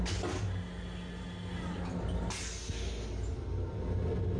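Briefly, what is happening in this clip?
Long Island Rail Road M7 electric railcar running, heard from inside its restroom: a steady low rumble with a steady hum.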